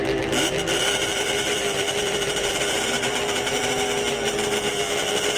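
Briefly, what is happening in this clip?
Drag-racing quad ATV engines revving up and down in repeated sweeps.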